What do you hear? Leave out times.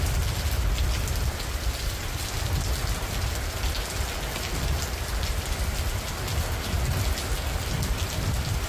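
Steady rain falling, with many small drop ticks over an even hiss and a low rumble underneath.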